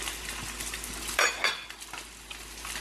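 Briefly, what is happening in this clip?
A metal fork tapping and clinking against a ceramic plate while a pancake is cut and eaten.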